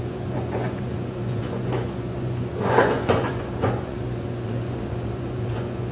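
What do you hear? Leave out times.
Handling noise while the 3Doodler pen's power cable is being connected.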